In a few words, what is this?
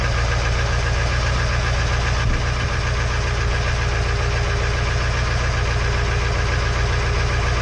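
diesel engine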